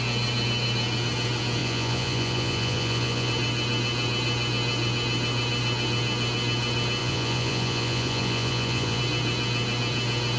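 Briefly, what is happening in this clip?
Steady electrical hum with a thin high-pitched whine over it, unchanging.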